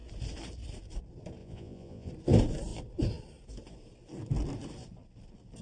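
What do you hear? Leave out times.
Handling noise as an over-the-range microwave oven is lifted and hooked onto its wall mounting bracket: rustling and shuffling broken by a few knocks.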